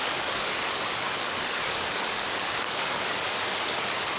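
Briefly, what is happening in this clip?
Steady rushing noise, like running water or wind, with a few faint clicks.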